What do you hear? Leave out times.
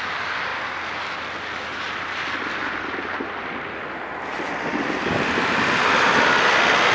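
Street traffic on slushy roads, with a compact tractor pushing snow with its front plow blade as it passes close.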